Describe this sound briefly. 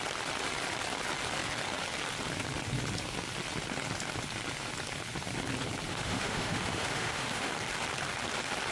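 Heavy rain shower pouring steadily onto leaves and a paved path, a dense, even hiss.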